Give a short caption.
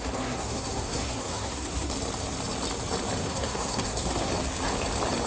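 Milk tea boiling in a steel saucepan on a gas stove: a faint, steady bubbling.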